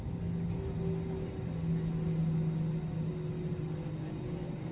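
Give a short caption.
Airbus A320neo jet engines running at low power as the airliner taxis, heard inside the cabin: a steady hum over a low rumble.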